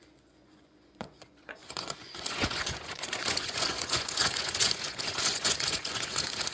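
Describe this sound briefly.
Zip-top plastic bag holding raw chicken leg quarters and dry seasoning being handled and shaken to coat the chicken.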